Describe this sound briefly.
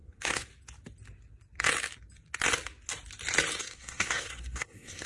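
Hands working slime, with irregular wet clicks and pops as a clear pink jelly-like 'fake water' slime is pressed and stretched.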